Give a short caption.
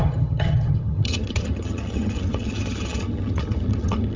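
Hand tools clicking and scraping against the metal axle bolts of a scooter's front hub-motor wheel as it is tightened onto the fork, with gloved hands rubbing on the parts.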